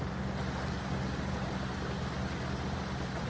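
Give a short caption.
Steady rush of water with a low, even motor hum beneath it. It begins and cuts off abruptly.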